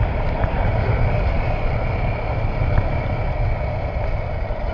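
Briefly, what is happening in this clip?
Motorcycle engine running under way on a gravel road, its note rising in a few places as the rider opens the throttle, over a steady low rumble of wind and tyres on gravel, with a few sharp ticks of stones.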